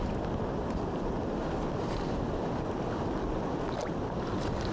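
Steady rush of a river flowing over rocks, with some wind noise on the microphone.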